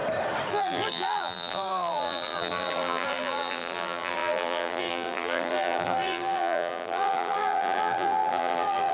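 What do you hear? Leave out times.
Basketball bouncing on a hardwood gym floor during a game, with players' and spectators' voices echoing in the hall.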